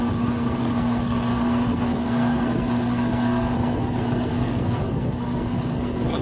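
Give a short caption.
Motorboat engine running at a steady pitch while towing, heard from aboard, over the rush of the wake and wind buffeting the microphone.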